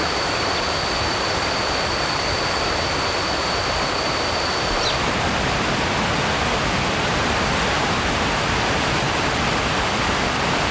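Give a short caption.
Steady, even rushing noise throughout.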